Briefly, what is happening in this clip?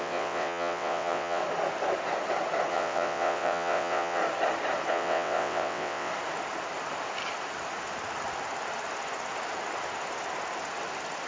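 Narrow-gauge steam locomotive working a train, heard from a distance.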